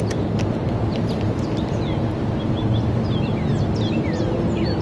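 Songbirds calling, many short quick chirps and whistled notes overlapping, over a steady low background rumble.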